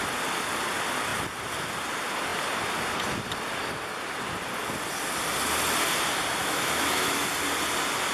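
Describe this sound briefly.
Steady wash of road traffic and wind noise.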